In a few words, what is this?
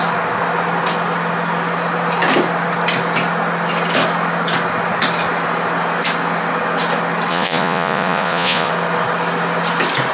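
squirrel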